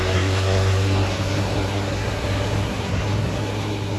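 Diesel engine of a light truck loaded high with sugarcane, pulling up a climb as it passes close by: a steady low drone that eases off after about a second.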